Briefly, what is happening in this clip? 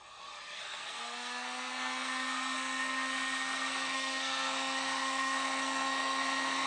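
A few small clicks and taps.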